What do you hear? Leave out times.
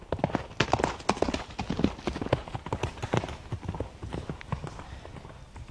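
Rapid footfalls of something passing close by.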